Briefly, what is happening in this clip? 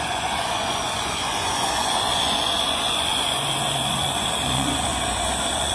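Wood-fired vertical fire-tube steam boiler running under pressure, with a steady hiss of escaping steam.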